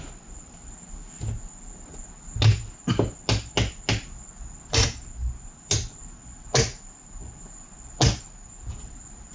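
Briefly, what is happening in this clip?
Casino chips clacking together as they are picked up and stacked by hand: sharp, irregular clicks, some in quick runs of three or four. A faint steady high-pitched whine sits underneath.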